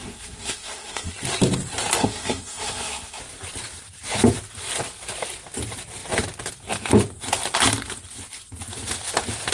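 Plastic cling film crinkling and rustling as it is pulled off and stretched over a stainless steel mixing bowl, with a few sharp knocks about halfway through and again near the end.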